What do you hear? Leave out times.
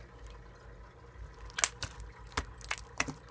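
Soft slime being squished, stretched and pressed by hand against a table: irregular wet clicks and small pops.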